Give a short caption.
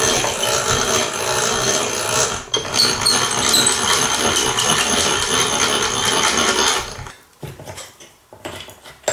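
Hand-cranked bench drill press boring through a knife-handle block held in a small vise.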